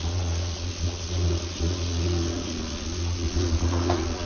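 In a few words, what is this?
frying food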